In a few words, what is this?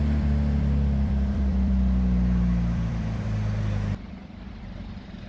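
vehicle engine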